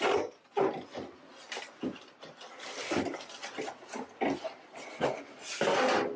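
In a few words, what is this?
cardboard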